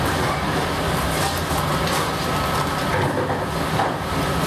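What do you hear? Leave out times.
A loud, steady machine-like rush of kitchen background noise, with many small crackles as a knife cuts through the crisp skin of a whole roast pig.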